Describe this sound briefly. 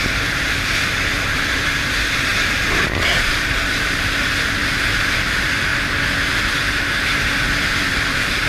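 Steady rush of wind and water around a small motorboat under way on choppy open water, with a faint steady hum underneath.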